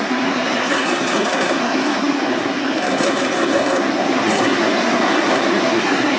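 Distant jet engine noise from a Boeing 777-300ER's GE90 turbofans: a steady rushing sound as the airliner rolls down the runway after landing.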